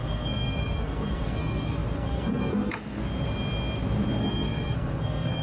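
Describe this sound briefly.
Heavy construction machinery running steadily at a pile-driving site, a diesel-engine rumble, with a faint high beeping that repeats on and off throughout.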